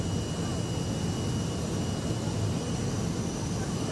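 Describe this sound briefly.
Jet airliner cabin noise from a window seat over the wing on approach with flaps down: a steady rumble and rush of air with a thin, high, steady whine on top.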